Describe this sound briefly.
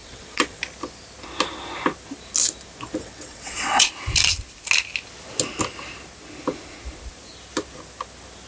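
Small handling noises as a screw and fittings are worked into the front of a desoldering station's case by hand.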